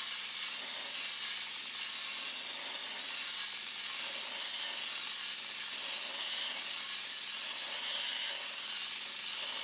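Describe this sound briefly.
A 3/8-inch wet sandblast nozzle on a pressure washer, spraying a high-pressure jet of water and sand against a painted steel car fender to strip the paint. It makes a loud, steady hiss with a faint low hum of the pressure washer's motor underneath.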